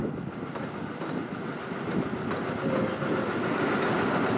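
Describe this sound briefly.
15-inch-gauge miniature railway passenger coaches rolling slowly past, their wheels clicking over the rail joints, with a faint wheel squeal now and then.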